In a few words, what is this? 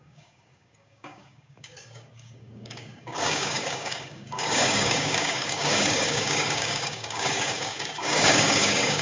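sewing machine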